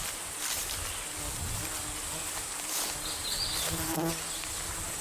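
A flying insect buzzing close to the microphone, with light footfalls on the overgrown trail and one short loud thump about four seconds in.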